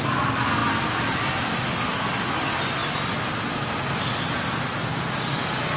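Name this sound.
ambience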